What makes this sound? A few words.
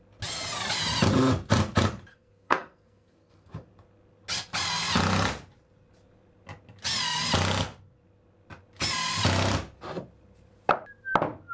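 cordless drill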